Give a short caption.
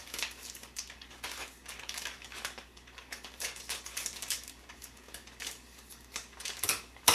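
Plastic packet of fresh jjolmyeon noodles crinkling and rustling as it is cut open with scissors and handled.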